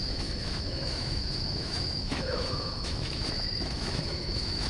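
Steady high-pitched insect chorus, with faint rustling and crunching of dry leaves underfoot as a deer carcass is dragged by rope up a creek bank.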